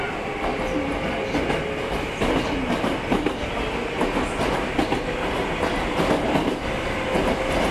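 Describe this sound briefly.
Hankyu 6300 series electric train running between stations, heard from inside the car.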